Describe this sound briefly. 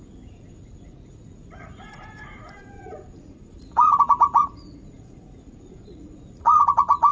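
Zebra dove (perkutut) cooing.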